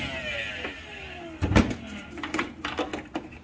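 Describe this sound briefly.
DeWalt wet/dry shop vacuum running steadily.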